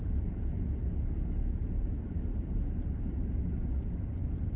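Steady low rumble of a car driving slowly along a paved road, heard from inside the cabin: engine and tyre noise.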